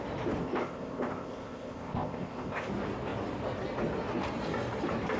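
Clay roofing-tile press running: a steady mechanical rumble with sharp metal clanks, repeating unevenly about once a second.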